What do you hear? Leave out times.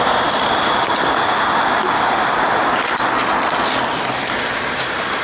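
Steady outdoor background noise, with scattered light clicks and taps.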